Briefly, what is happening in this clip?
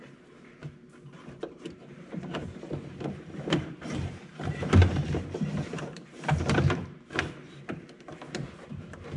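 Irregular clicks, taps and knocks of hands handling a plastic joystick cover and working wiring inside the opened joystick housing.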